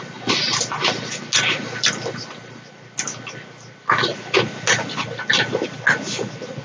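Macaroni salad being eaten with a metal fork from a plastic tub: a string of sharp, irregular clicks and smacks from the fork, the tub and chewing.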